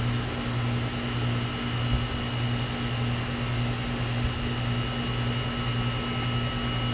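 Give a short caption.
Goodman GSH13 heat pump starting up in heat mode for the first time in months.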